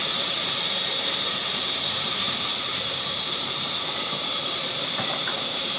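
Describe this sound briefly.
Sawmill band saw running and cutting through a log, a steady high-pitched whine over a hiss.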